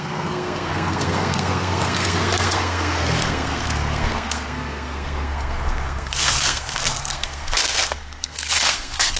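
Footsteps crunching and crackling through dry fallen leaves, growing louder in the second half as several heavy crunching steps. A low rumble runs underneath.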